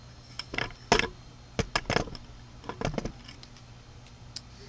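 Dishes and cookware clattering as food is served into a small bowl: sharp knocks and clinks in three short clusters, about one, two and three seconds in.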